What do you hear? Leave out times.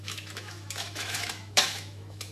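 Metal tongs clinking, knocking and scraping against a stainless steel pot as flower crabs are moved around in it: an irregular run of sharp clinks and knocks, with a steady low hum underneath.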